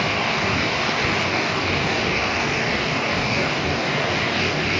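Heavy rain falling steadily on a paved lane, an even hiss with no breaks.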